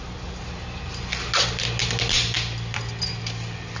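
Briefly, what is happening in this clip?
Handling noises as a car tyre is turned over by hand.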